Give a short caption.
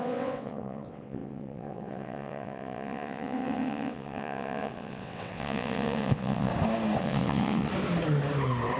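Rally cars driven flat out on a tarmac stage, one after another: engines revving up hard and dropping back through gear changes and braking, with tyre squeal. The engine note climbs and falls over and over, broken by sudden cuts from one car to the next.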